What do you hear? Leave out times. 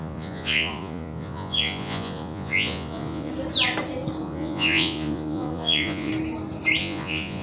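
Caged red-crested cardinals calling.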